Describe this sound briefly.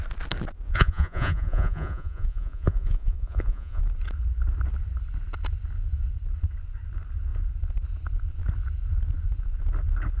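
Heavy wind rumble on the camera microphone as a snowboard rides and scrapes through powder snow.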